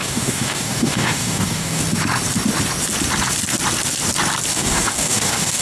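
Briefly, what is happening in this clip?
Horse cantering on turf.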